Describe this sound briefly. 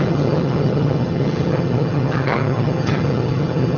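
Steady low hum in a small kitchen, with a few faint knocks and clicks as a plastic milk jug and a bowl are handled on the counter.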